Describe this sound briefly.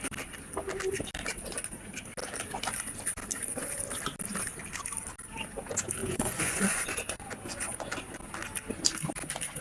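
Chewing and mouth smacking from a person eating rice and curry by hand, mixed with the wet squish of fingers kneading rice on a plate: a steady run of small, faint clicks.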